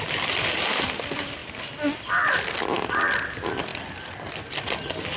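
Dry areca palm leaflet strips rustling as hands gather them and bind them into a broom with plastic cord. A bird calls twice, a little under a second apart, about halfway through.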